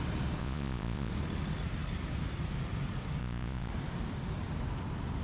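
Road traffic from cars and motorcycles on a busy multi-lane road: a steady, even rumble with no single vehicle standing out.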